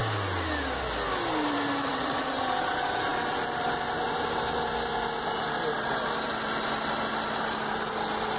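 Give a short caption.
Mercedes-Benz E200 Kompressor's supercharged four-cylinder petrol engine being blipped.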